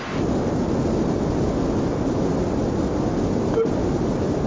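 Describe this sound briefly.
Outdoor ambient noise.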